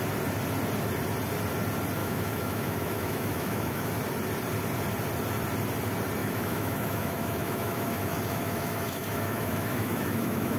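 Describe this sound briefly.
Steady industrial machinery noise from a steel plant: a constant mechanical drone with faint steady hum tones running through it.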